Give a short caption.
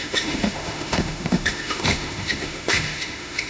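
Badminton rally: sharp, irregular racket hits on the shuttlecock mixed with players' quick footfalls and short shoe squeaks on the court.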